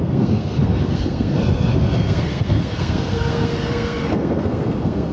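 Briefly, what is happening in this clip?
Twin-engine radio-control scale A-26 Invader model flying past, its engine note sliding down in pitch as it goes by, over a steady low rumble of wind on the microphone.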